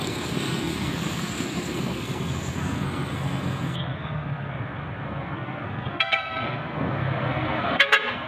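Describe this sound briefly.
Buses passing on a road, their engines and tyres running steadily.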